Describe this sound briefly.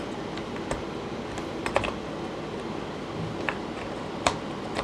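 Scattered small clicks and taps of hands handling a 1/10 RC car's plastic chassis and electric motor while the motor is shifted in its mount to line the pinion up with the spur gear. There are about seven clicks.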